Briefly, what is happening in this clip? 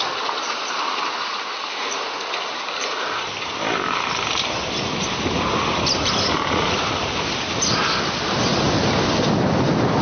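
Wild animal calls from lions at a kill and a Cape buffalo herd at a muddy waterhole.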